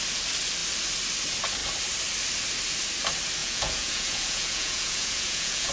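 Melted butter sizzling steadily in a skillet with minced garlic and sliced jalapeños, with a few faint knocks as fried chicken wings are set into the pan.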